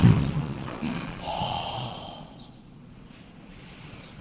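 A martial artist thrown to the hall floor lands with a dull thud. This is followed by short, forceful breathy exhalations about a second in and again near the end, as the practitioners strike and throw.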